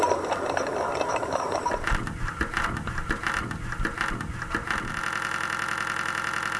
F60 Coal Mining Bridge, industrial relic